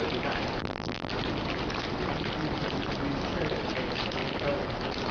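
Golden retriever puppies eating soft mushy food from stainless steel saucer pans: a dense, irregular patter of wet smacking and lapping clicks. One sharp knock comes right at the start.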